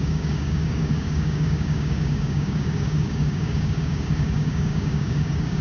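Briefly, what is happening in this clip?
Cabin noise of a Boeing 787-9 airliner taxiing: a steady low rumble and hum from the engines and the rolling airframe.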